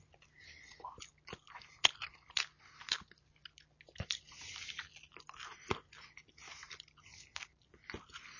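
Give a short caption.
A person chewing a mouthful of pita wrapped around gyro meat and Greek salad, close to the microphone: faint, irregular wet clicks and crunches.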